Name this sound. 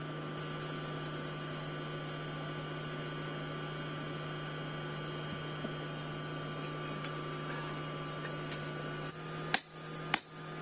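hammer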